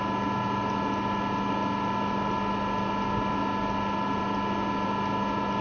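Steady machine hum in a metalworking shop, a constant drone with several fixed tones that does not change.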